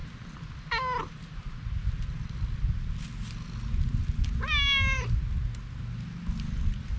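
Orange-and-white cat meowing twice, a short meow about a second in and a longer one near the middle, each falling in pitch at the end, over a steady low rumble.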